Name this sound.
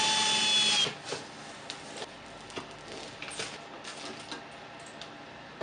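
electric drill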